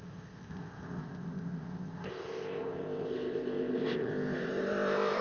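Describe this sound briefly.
Fiat rally car's engine revving hard, its pitch climbing and dropping several times as the driver accelerates and lifts through a tight chicane. The car gets louder as it comes close and passes.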